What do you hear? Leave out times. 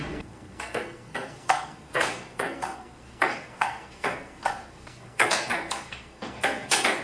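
Table tennis rally.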